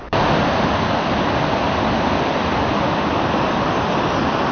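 Steady rushing of river water, starting abruptly about a third of a second in and holding an even level.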